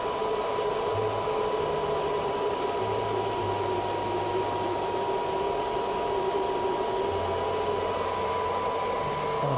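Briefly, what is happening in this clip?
Small handheld hair dryer running steadily, its fan noise carrying a constant high hum, blowing warm air onto a phone's back cover to soften the adhesive.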